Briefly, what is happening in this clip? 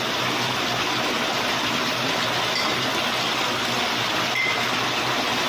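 Clams in a soy-sauce and chilli mixture sizzling in a steel wok over a low flame.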